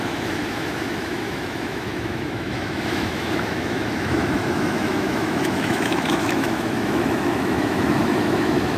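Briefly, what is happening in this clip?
Small sea waves breaking and washing up over a sandy beach, a steady surf that swells and eases in slow surges.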